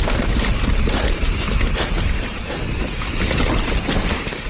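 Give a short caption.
Mountain bike descending fast over a rocky trail covered in wet leaves: steady wind rumble on the camera microphone, with tyres rolling through leaves and frequent knocks and rattles as the bike hits rocks.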